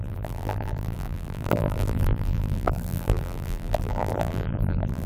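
Heavy-duty pickup truck towing a fifth-wheel trailer through slalom turns: a steady low road and drivetrain rumble, with scattered short knocks and rattles as the loaded rig sways.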